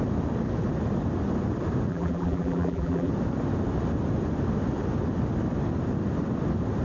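Helicopter in flight, heard from a camera mounted on its outside: a steady rumble of rotor and engine mixed with wind rushing over the microphone.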